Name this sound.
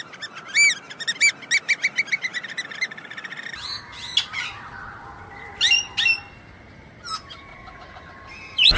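bird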